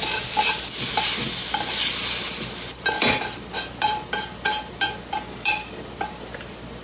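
Long wooden chopsticks scraping and tapping a frying pan of scrambled egg, which sizzles faintly in the pan, still hot with the heat just turned off. About two and a half seconds in, the sizzle stops and a string of sharp taps with a short ring follows, roughly one every half second, as the egg is pushed from the tilted pan into a bowl.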